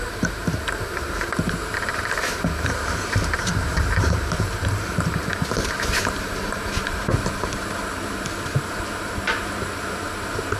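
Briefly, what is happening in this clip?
Scattered light clicks and knocks of kitchen handling around an open oven holding an enamelled cast-iron pot on its rack.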